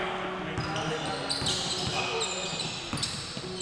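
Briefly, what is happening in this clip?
A basketball bouncing on a hardwood gym floor during play, with many short thuds, mixed with players' indistinct shouts and calls, all echoing in a large gym.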